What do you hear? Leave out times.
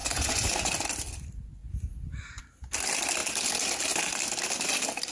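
HuaF RC 4WD amphibious monster truck driving over gravel: its battery-powered drive and tread-paddled wheels grind and crunch through the loose stones.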